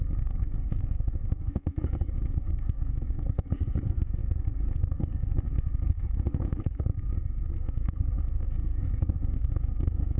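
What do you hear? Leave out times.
Vehicle cruising at steady highway speed: a heavy low rumble of road and wind noise, a steady drone from the engine and drivetrain, and frequent light rattles and clicks.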